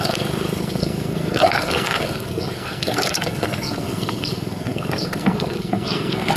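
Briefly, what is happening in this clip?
Water splashing and trickling, with scattered small knocks and splashes over a steady low rumble.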